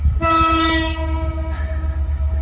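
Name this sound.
train horn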